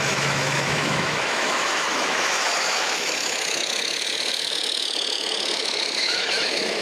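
Lifted off-road 4x4s on big mud tyres driving slowly past on a dirt track, engines running. A low engine hum drops away about one and a half seconds in, leaving a steady, hissing noise of engines and tyres.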